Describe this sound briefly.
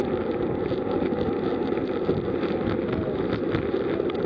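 Steady rushing wind and tyre noise from a road bike riding at about 40 km/h in a group, picked up by the bike-mounted camera.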